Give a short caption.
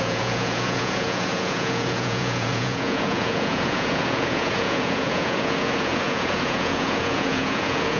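Street-cleaning trucks running along a cobbled street: steady engine tones under a loud, even rushing noise.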